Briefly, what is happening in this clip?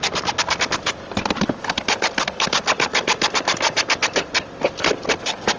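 A cordless driver sends screws into the wooden truss to fix a unit heater in place.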